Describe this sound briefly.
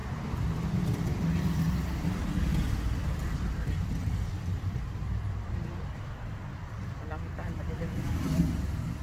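Low, steady rumble of a car's engine and road noise heard from inside the cabin while it creeps along in slow traffic.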